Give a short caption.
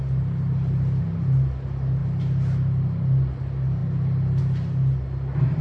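Steady low hum of room noise.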